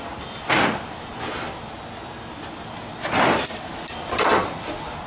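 Steel carpenter's square sliding and scraping on a wooden stair stringer while a pencil marks layout lines, in a few short scrapes: one about half a second in and a cluster in the second half.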